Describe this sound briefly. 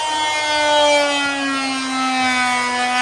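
Oscillating multi-tool cutting a slot into a wooden scaffold board for a biscuit joint: a steady buzzing whine whose pitch sags slowly.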